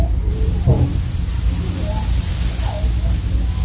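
Airbrush spraying paint, heard as a faint steady hiss, with a soft knock about a second in.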